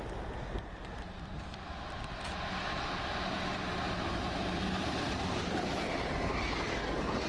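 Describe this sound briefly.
SBB passenger coaches rolling past at close range, their wheels running continuously on the rails with a faint high squeal at times.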